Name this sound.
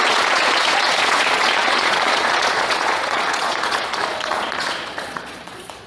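audience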